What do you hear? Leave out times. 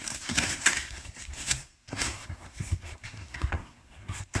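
Packaging crinkling and rustling as it is handled and pulled away from a potted palm, irregular and continuous, with occasional dull knocks.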